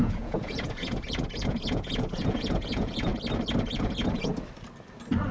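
A cold 1981 Jeep J10's AMC 360 V8 being cranked by the starter, with a fast rhythmic squeaking for about four seconds. It goes quiet briefly near the end, then a sharp clunk as it turns over again, the engine struggling to fire in the cold.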